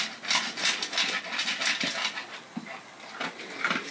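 A dog with its mouth in a stainless steel bowl, eating or drinking: a quick, irregular series of short wet, crunchy sounds, about three a second.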